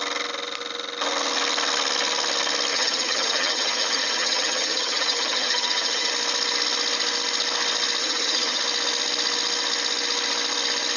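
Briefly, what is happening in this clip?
Sherline mill's spindle running with an end mill taking a roughing cut in ground A2 tool steel.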